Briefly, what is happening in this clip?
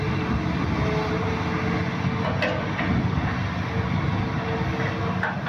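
Hitachi hydraulic excavators' diesel engines running steadily under working load as they dig and load soil, with a few sharp knocks from the machinery or bucket.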